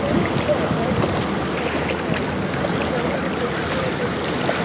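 Steady outdoor noise of wind and lake water, an even hiss with no distinct event.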